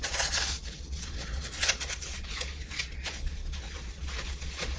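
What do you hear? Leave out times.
A small package being opened by hand: faint, scattered rustling and tearing of packaging with light handling taps.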